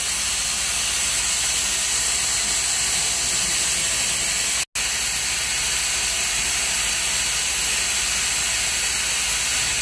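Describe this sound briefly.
Profile grinding machine grinding a steel moulding cutter under flowing coolant.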